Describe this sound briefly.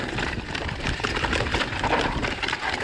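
Enduro mountain bike riding down a rough, rocky trail: a continuous clatter and rattle of the bike and tyres over rocks and dirt, with irregular knocks from hits on the terrain.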